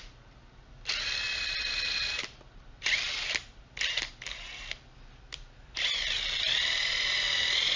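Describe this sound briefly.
Small handheld power buffing tool whining at high speed as it polishes a clear plastic gauge-cluster lens. It starts and stops in short bursts.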